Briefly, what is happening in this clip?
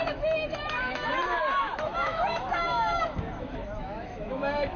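Several high-pitched voices shouting and calling out over one another, no clear words, from players and spectators at a girls' soccer game.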